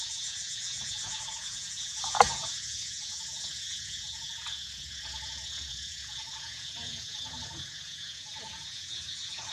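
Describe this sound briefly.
A steady, high-pitched drone of insects calling in chorus.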